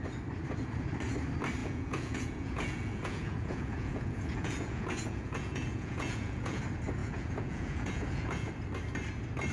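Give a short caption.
Empty freight train of hopper wagons rolling past close by: a steady rumble of wheels on rail, with frequent sharp clacks as the wheels cross rail joints.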